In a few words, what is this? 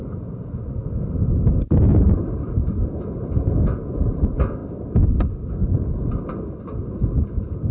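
rumble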